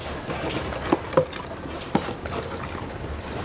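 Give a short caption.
Cardboard whisky gift box being handled and moved on a table: scattered light knocks, scrapes and rustles.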